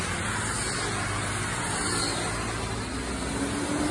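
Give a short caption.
Mercedes-Benz coach's diesel engine running as the bus drives up and passes close by.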